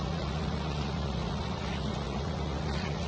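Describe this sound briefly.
Motor of a livestock feed chopper-grinder machine running steadily, an even low hum that holds the same pitch throughout.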